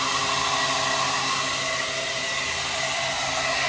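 Two inline duct blower fans running steadily, a broad whir over a low motor hum, cooling a car audio amplifier that is hot from hard playing.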